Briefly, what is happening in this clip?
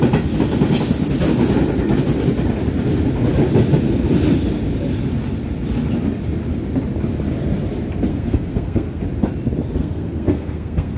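Train running on the rails, heard from aboard a moving passenger train, with wheels clattering over rail joints as a goods train passes on the next track.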